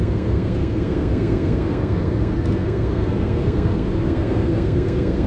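Steady engine drone and tyre and road noise heard from inside a vehicle's cab cruising at motorway speed, deep and unchanging.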